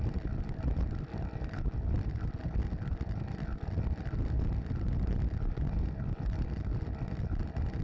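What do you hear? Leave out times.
Wind buffeting the microphone of a camera mounted on a recumbent bicycle riding at race speed. It makes a loud, steady low rumble that flutters constantly.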